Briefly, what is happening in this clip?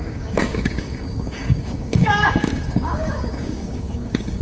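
A tennis ball struck by a racket.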